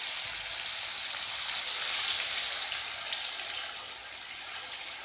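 Spice-battered fish pieces deep-frying in a pan of hot oil: a steady, loud, high hissing sizzle of the bubbling oil, easing a little about three and a half seconds in.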